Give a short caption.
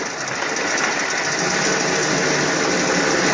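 Small spindleless wood peeling machine running, its steel rollers turning and working wood in a loud, steady mechanical clatter.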